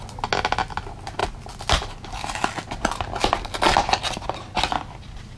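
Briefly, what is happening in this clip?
Hands handling a clear plastic blister tray and a cardboard toy box.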